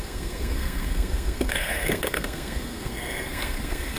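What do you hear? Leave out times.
Water splashing beside a plastic kayak as a hooked fish is handled at the hull, in four short bursts over a steady low wind rumble on the microphone.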